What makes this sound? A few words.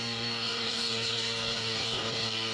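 electric pump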